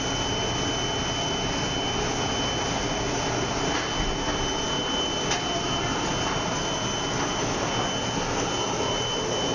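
GMS micromailer paper-handling line running: the feeder, conveyor belts and their motors make a steady whir and hiss with a thin high whine over it, and a light click about five and a half seconds in.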